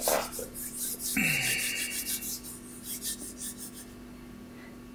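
Hands rubbing together close to a headset microphone: a string of short scratchy friction noises that die away about four seconds in.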